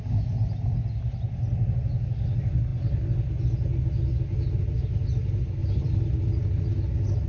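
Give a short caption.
Holden Commodore V8 idling: a steady, low exhaust rumble.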